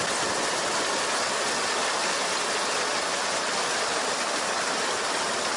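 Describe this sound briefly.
Rice combine harvester running under load as it cuts and threshes rice, a loud, steady mechanical din with a faint high whine.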